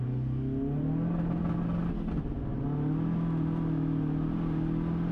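VW Polo's TDI PD diesel engine pulling under load on the road, heard from inside the cabin: its note climbs about half a second in and then holds steady.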